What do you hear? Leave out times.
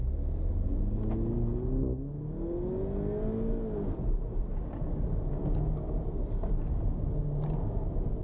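2015 Volkswagen GTI's turbocharged 2.0-litre four-cylinder heard from inside the cabin, revving up and down under hard acceleration and lifts through an autocross course.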